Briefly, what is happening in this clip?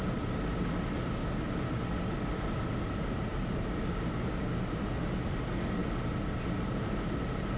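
Helicopter in flight: a loud, steady drone of rotor and engine with a constant high whine running over it.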